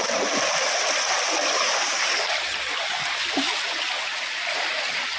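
Fast, swollen river water rushing and churning around waders, a steady hiss that eases off about two and a half seconds in.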